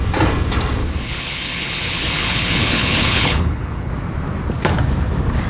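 Train air brakes being released during a brake test: compressed air hisses, growing for about two seconds and then cutting off suddenly. A few short clicks come before and after the hiss.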